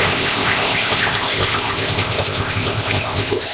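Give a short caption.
Fish curry boiling in an open pan.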